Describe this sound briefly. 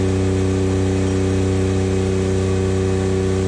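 Engine-driven welding generator running at full speed under welding load.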